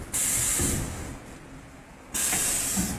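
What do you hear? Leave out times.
Horizontal flow-wrapping machine running while it packs frozen chicken.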